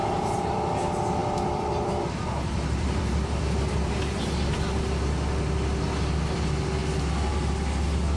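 Mercedes-Benz O405 bus heard from inside the cabin, its ZF automatic gearbox giving a high, steady multi-tone whine that cuts off about two seconds in as the gearbox changes up. After that a deep, steady diesel drone takes over, with a faint whine still running above it.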